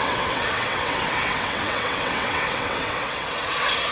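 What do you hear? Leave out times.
Heat gun running with a steady blowing hiss while its nozzle stirs roasting coffee beans around a stainless steel bowl.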